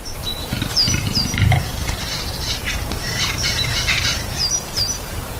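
Small birds calling faintly: short high chirping notes, several coming in quick pairs, with a few soft clicks between.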